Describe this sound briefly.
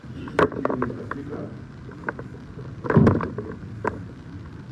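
Irregular knocks and rustling bumps.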